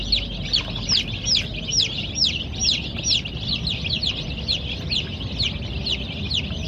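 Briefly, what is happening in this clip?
A brood of baby chicks peeping nonstop: a dense chorus of short, high peeps, each falling in pitch, overlapping one another.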